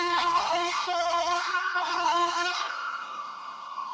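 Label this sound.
siren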